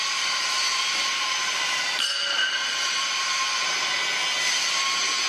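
Steady machinery noise with several whining tones, and one sharp metallic clink a little over two seconds in.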